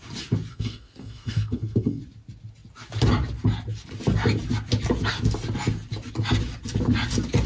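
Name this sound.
dog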